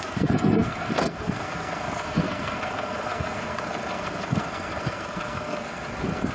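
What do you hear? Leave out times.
Sharp click of a Mitsubishi Lancer's bonnet release lever being pulled under the dashboard, over a steady hum.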